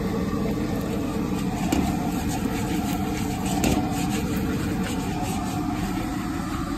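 Metal spatula scraping and clinking against a wok as noodles are stir-fried, over a steady low hiss; sharper clinks come about one and a half and three and a half seconds in.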